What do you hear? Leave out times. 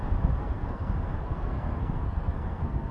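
Wind rushing over a GoPro camera's microphone as a high-altitude balloon payload climbs.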